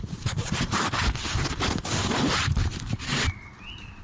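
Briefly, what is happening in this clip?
Handling noise on a phone's microphone while riding.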